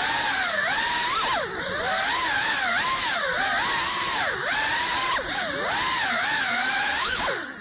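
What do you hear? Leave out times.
FPV quadcopter's brushless motors and propellers whining, the pitch rising and falling constantly with the throttle as it manoeuvres.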